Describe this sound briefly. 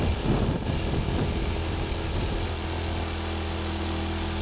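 Small motorcycle engine running steadily in a low gear while climbing a steep road, with rushing wind noise on the microphone.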